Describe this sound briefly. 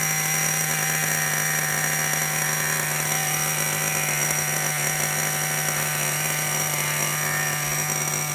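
Small nitro glow engine (a VX engine) of an RC monster truck idling steadily after starting, a constant buzz whose pitch does not change.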